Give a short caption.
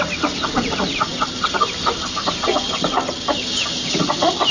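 Aseel chickens clucking, with the crinkle of a plastic bag of mustard seed being handled and shaken.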